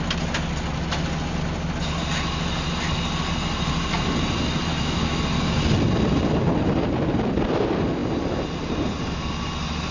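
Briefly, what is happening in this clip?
Mercedes-Benz Actros 4143 tipper truck's diesel engine running steadily while the raised body tips out a load of soil.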